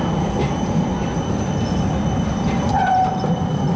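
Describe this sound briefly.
Low-floor articulated electric tram rolling past close by on curved street track: a steady low rumble of wheels on rail, with a thin, steady high-pitched whine above it and a few brief squeaks.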